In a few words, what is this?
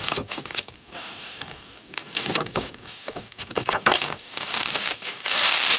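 bubble wrap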